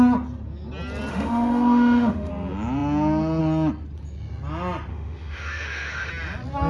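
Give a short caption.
Cows and calves bawling over and over in the pens, long mooing calls one after another and often overlapping, while the calves are being sorted off the cows.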